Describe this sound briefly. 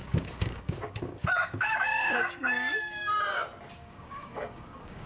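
A wooden pestle knocking a few times in a wooden mortar.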